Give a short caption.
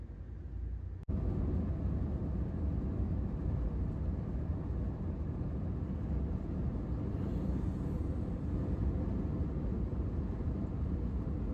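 Bus running on the road, its engine and road noise heard as a steady rumble from inside.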